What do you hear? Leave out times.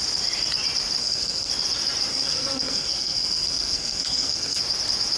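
Steady high-pitched insect chorus trilling, with a few faint sharp clicks scattered through it.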